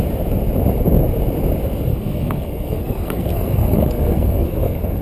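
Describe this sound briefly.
Wind buffeting a GoPro's microphone in paraglider flight.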